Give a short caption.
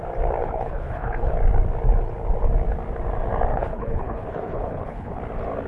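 Steady drone of a distant engine, several even tones held throughout, over a low rumble.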